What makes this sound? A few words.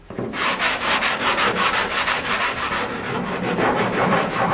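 sanding block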